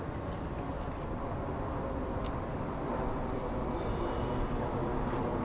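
Steady city traffic noise, a low even rumble of many distant cars.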